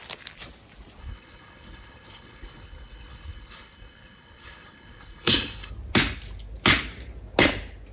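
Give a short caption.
Chopping blows into a tree trunk, wood being hacked with a bladed hand tool.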